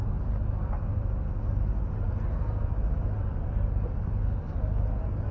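Steady low rumble of a boat engine running.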